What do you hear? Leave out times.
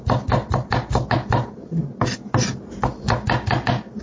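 Cleaver mincing peeled garlic cloves on a wooden cutting board.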